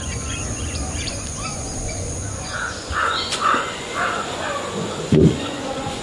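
A crow cawing about five times in quick succession, over faint outdoor ambience. A single dull knock near the end is the loudest sound.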